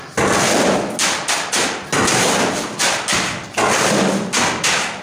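Shovel scraping and scooping through wet cement mix on a concrete floor, in repeated quick strokes about two to three times a second.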